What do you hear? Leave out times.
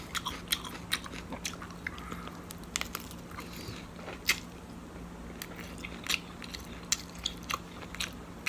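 Close-up chewing and mouth smacking of someone eating rice and curry by hand, with many small wet clicks of lips and tongue.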